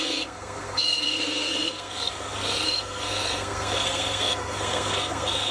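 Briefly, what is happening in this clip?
Sieg C3 mini metal lathe running with a steady motor hum while a turning tool cuts a cast aluminium part. The cutting noise starts and stops in short stretches, with a high whine during the cuts.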